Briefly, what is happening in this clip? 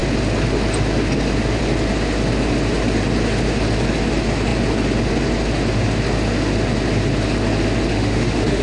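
Steady drone of shipboard machinery, heaviest in the low range, with a faint constant whine running through it.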